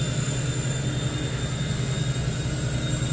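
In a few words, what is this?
RC helicopter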